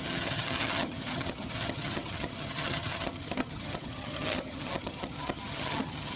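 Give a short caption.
Aerial fireworks bursting in quick succession.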